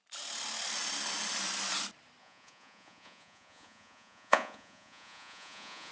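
A steady rushing, power-tool-like noise for about two seconds, then a single sharp knock on the bench, then soft scraping as a razor blade cuts a small washer against a wooden block.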